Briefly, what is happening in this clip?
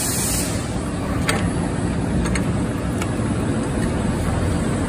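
Steady, hissy machinery noise from a spring production line, where a powered roller conveyor carries steel bars through an induction heater.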